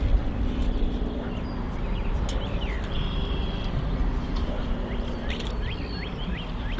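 Small birds chirping repeatedly in short, falling notes over a steady low rumble, with one brief held whistle about three seconds in.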